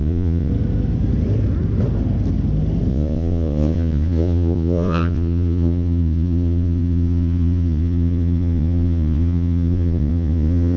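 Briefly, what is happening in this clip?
Aprilia sport motorcycle's engine heard from the rider's position.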